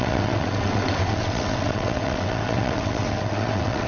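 A steady low rumble with a thin, even hum above it. It starts suddenly just before the pause and holds level throughout.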